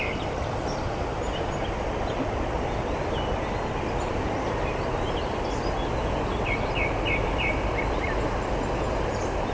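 Small songbirds chirping over a steady outdoor background hiss: a few short chirps at the start, and a quick run of four chirps about six and a half seconds in.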